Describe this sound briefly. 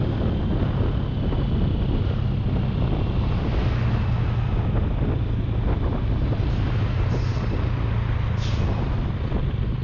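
Motorcycle engine running steadily at cruising speed.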